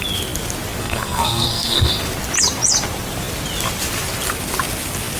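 Steady outdoor ambience with a few short, high chirps and squeaks scattered through it. The clearest are two quick downward chirps near the middle.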